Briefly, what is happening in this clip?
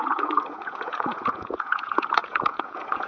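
Muffled underwater sound picked up by a submerged camera while snorkeling: water gurgling and sloshing, with scattered sharp clicks.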